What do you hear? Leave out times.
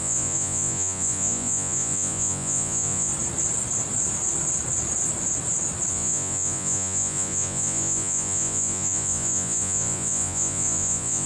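Crickets chirping in a steady, high-pitched, evenly pulsing trill that runs on without a break.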